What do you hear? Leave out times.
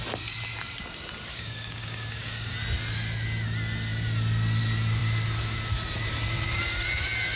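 Whine of a DarwinFPV CineApe 25 cinewhoop drone's propellers in flight, its pitch rising and falling with the throttle. A few short low thumps are heard.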